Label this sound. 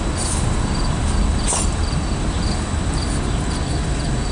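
cricket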